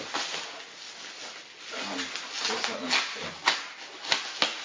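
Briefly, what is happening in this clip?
Cardboard box and plastic packaging being handled and pulled apart during an unboxing: a run of rustles, crinkles and small knocks, with short bits of quiet talk or laughter.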